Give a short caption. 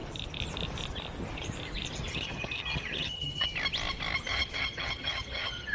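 Bush ambience of birds and frogs calling.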